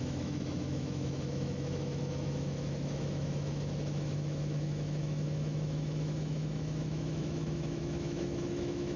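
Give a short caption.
Volvo B7LA diesel engine of a Wright StreetCar bus heard from inside the saloon, pulling as the bus gathers speed.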